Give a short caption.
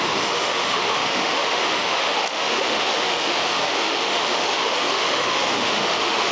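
Fast, shallow river rushing over boulders and rapids: a steady, loud rush of water with no breaks.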